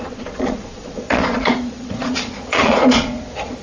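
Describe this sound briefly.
Ryobi 10-inch 15-amp table saw starting up and running with a steady motor whine, cutting a sheet of plywood.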